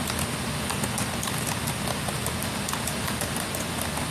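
Typing on a computer keyboard: faint, irregular key clicks, with one louder tap near the end.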